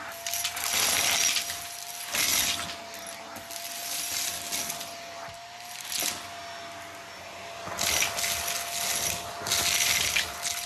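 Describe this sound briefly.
Vacuum cleaner picking up test mess: hard bits of debris rattle and clink as they are sucked up in repeated surges.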